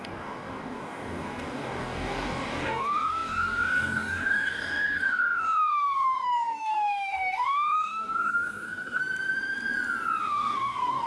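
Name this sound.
siren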